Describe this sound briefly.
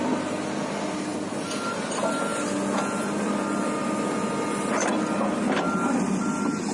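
Komatsu PC300-8 hydraulic excavator's diesel engine running as it travels on its tracks.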